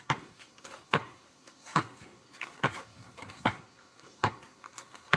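Basketball being dribbled on asphalt: seven evenly spaced bounces, a little more than one a second, with fainter scuffs between them.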